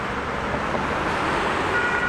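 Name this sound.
siren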